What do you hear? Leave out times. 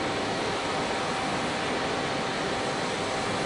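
Boeing 737-400's CFM56-3 turbofan engines running at taxi power as the airliner taxis past: a steady jet noise with a thin whine.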